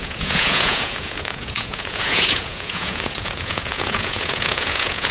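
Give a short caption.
Tent fabric swishing and rustling as a Eureka Timberline 2 tent is pulled taut over its poles, with a few sharp clicks.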